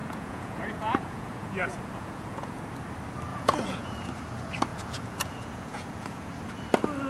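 Tennis balls being struck with rackets and bouncing on a hard court during a rally: a string of sharp pops spaced about a second or more apart, the loudest about three and a half and six and a half seconds in, over faint steady hiss.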